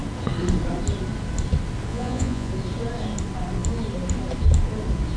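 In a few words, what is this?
computer mouse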